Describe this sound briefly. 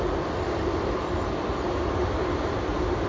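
Two Class 90 electric locomotives hauling a container freight train at low speed, a steady rumble of motors and wheels on rail that grows slightly louder as the train comes nearer.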